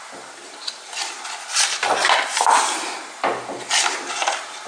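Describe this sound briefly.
Pages of a paperback book being turned one after another, the paper swishing and rubbing under the hands, with a few sharper flips.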